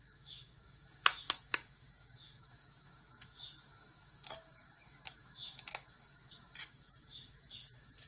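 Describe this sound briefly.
Kitchen preparation sounds: sharp clinks on a glass bowl, including eggs tapped and cracked on its rim with a brief glassy ring.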